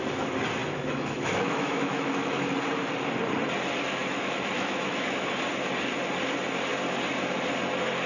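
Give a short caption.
QT4-26 concrete block making machine running: a loud, continuous mechanical rattle and hum.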